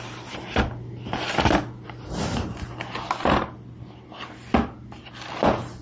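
Cardboard retail box being handled and turned over, with five sharp knocks spaced through the handling and faint rustling of the box between them.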